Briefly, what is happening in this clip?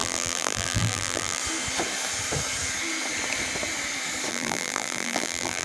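Handheld hot-air plastic welding gun blowing a steady hiss as it heat-welds a seam in a plastic dam liner, with scattered light crackles from the liner sheet being pressed and handled.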